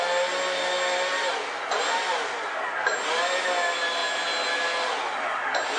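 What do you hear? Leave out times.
A 70 mm ten-bladed ChangeSun electric ducted fan, driven by a 2600 kV motor, running up at high throttle with a loud whine. The pitch drops and climbs back again several times as the throttle is worked.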